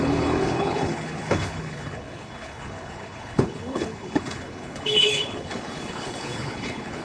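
Street traffic noise with a short vehicle horn toot about four and a half seconds in, and several sharp knocks as cardboard cartons are handled at a goods truck.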